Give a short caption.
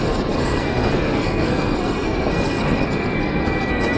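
Electric longboard rolling on asphalt: a steady rumble of the wheels on the road with wind on the microphone.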